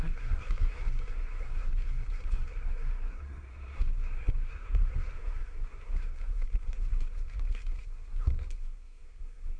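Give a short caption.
Wind buffeting a helmet-mounted camera's microphone and the rattle of a downhill mountain bike running fast over a dirt trail, with a few quieter stretches.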